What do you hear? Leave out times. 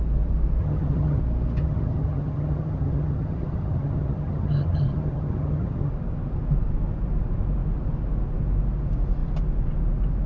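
Steady low road and engine rumble of a car driving at speed on a highway, heard from inside the cabin.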